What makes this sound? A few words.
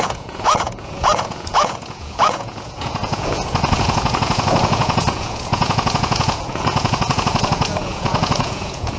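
airsoft gun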